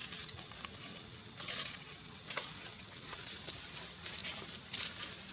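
Insects droning with a steady high-pitched whine, with a few faint short clicks.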